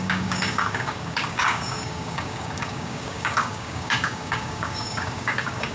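Light plastic clicks and knocks from an Outward Hound Dog Brick puzzle toy as a puppy noses and paws its flip tabs and sliding pieces hunting for treats. About a dozen irregular taps, some in quick pairs.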